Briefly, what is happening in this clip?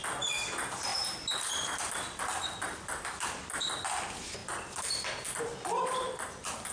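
Table tennis rallies: plastic balls clicking off bats and tables in quick, irregular succession, from several tables at once, with voices in the background.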